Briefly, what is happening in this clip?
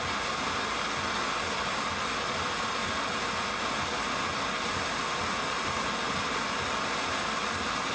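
Gas torch burning with a steady, loud hiss as its blue flame heats a thermocouple tip.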